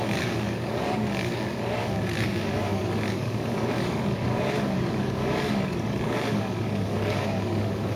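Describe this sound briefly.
Many classic racing motorcycles running and revving together: a steady mass of overlapping exhaust notes rising and falling, with frequent sharp exhaust cracks.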